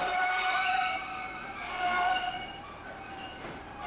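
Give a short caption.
Heritage passenger carriages rolling slowly past and braking to a stop, their steel wheels squealing in several high steady tones.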